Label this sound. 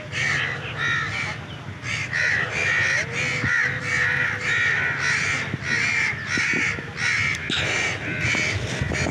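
crow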